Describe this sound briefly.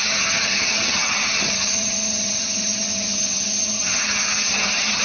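Upholstery cleaning machine running with a steady hum and hiss, its hand tool drawn over sofa fabric in repeated strokes, each stroke a rush of suction noise.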